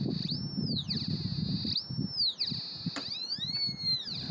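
Ebinger military metal detector's audio tone: a steady high whine that swoops up in pitch and back down three times as the search coil picks up metal. Low rustling and knocks sound underneath.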